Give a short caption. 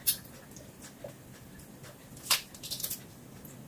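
Cooked shell-on shrimp being peeled by hand and eaten: short crackles of shell and wet mouth noises, coming several times with pauses between.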